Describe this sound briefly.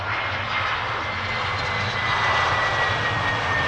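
Two Airbus A320-family jetliners flying low on final approach, one after the other.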